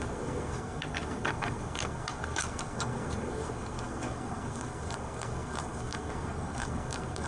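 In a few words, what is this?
plastic gears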